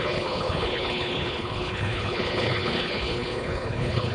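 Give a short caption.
DeWalt DWP849X rotary buffer running with a wool pad against a boat's gelcoat, a steady motor whine whose pitch wavers slightly as the pad is pressed and moved. The pad is cutting oxidation out of the gelcoat with heavy-cut compound.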